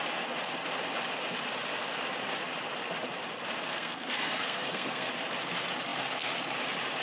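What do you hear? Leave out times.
Heavy rain beating on a car's windshield and roof, mixed with tyre noise on the wet road, heard from inside the moving car: a steady rush of noise.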